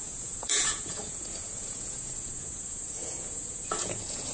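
A metal utensil clinks sharply once against the aluminium pressure cooker with a brief ring, and taps it again lightly near the end, while the biryani is fluffed. A steady, faint, high-pitched whine runs underneath.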